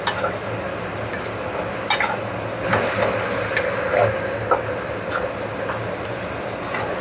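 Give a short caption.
Rice and egg sizzling faintly in a stainless steel pan as they are stir-fried with a wooden spatula, with scattered light scrapes and taps of the spatula against the pan.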